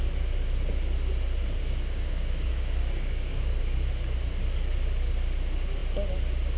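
Steady low rumble with a faint hiss over it, with a couple of faint short sounds near the end.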